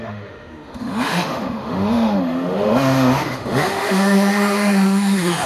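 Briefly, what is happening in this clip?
Dirt bike engine revving hard on a hill-climb attempt, its pitch swinging up and down with the throttle.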